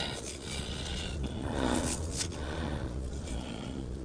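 Soft scraping and rubbing of fingers working soil off a freshly dug rein guide, a few brief scrapes over a steady background hiss.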